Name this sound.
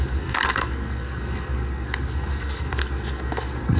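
plastic wrap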